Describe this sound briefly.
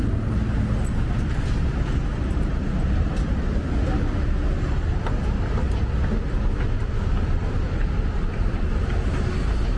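Heavy road traffic on a busy multi-lane avenue: a steady, loud rumble of passing cars and buses.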